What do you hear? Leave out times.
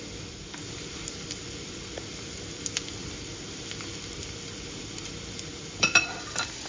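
Raw shrimp frying in olive oil in a nonstick skillet: a steady sizzle with scattered small pops and a few light knocks.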